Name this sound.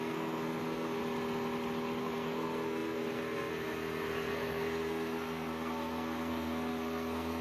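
outboard motor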